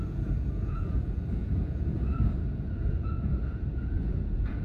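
Elevated subway train running along the track: a steady, heavy rumble of wheels and car.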